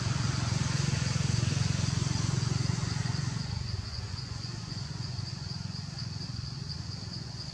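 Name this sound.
insects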